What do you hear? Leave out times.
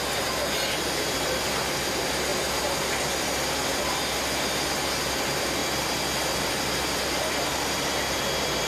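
INDEX CNC turning machine running: a loud, steady machine noise with a few faint steady whining tones.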